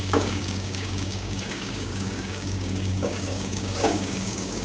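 Brinjal and potato gravy sizzling and simmering in a non-stick pan, over a steady low hum. A spatula stirs it at the start, and there are a few short clicks, about half a second, three seconds and four seconds in.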